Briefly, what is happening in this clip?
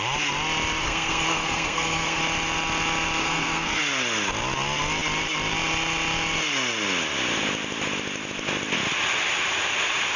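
Stihl FS 25-C 26 cc two-stroke brush cutter engine running.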